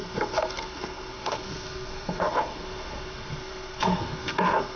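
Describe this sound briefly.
A hand tool knocking and clicking against the screen and frame of a Creality Halot Mage Pro resin printer as the LCD screen is prised at: a series of sharp taps.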